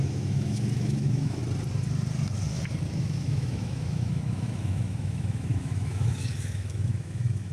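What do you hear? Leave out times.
Steady low drone of a motor engine running nearby.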